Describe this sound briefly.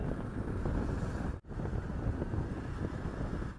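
Wind buffeting the microphone while riding a motorcycle, a dense rushing noise with the bike's running buried underneath.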